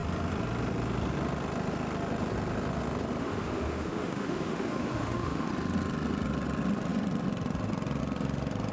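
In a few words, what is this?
mill engine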